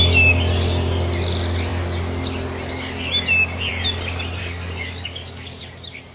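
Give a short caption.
Small birds chirping and twittering over a steady low hum, the whole sound fading out slowly to silence.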